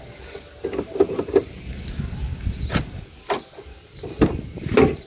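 Audi A4 front door lock and latch being worked from the outside handle and the door opened: a series of mechanical clicks and knocks, the loudest near the end.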